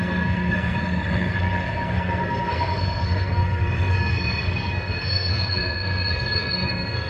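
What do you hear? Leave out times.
Freight train's covered hoppers and tank cars rolling past with a steady low rumble of steel wheels on rail. Over it runs a steady squeal from the wheels.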